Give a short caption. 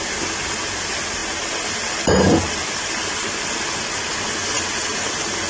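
A steel pot of vegetable broth simmering on a gas flame turned high, giving a steady hiss.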